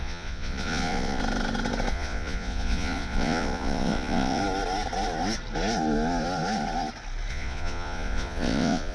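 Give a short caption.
Enduro dirt bike engine heard close up from on the bike, revving up and dropping back again and again as the rider accelerates and shifts at race pace over rough grass.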